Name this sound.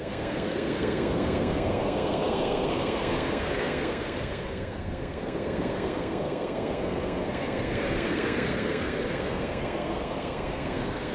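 ocean surf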